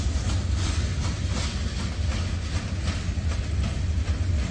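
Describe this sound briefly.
Freight train cars (covered hoppers and gondolas) rolling past close by: a steady, heavy low rumble of steel wheels on rail with wheel clatter.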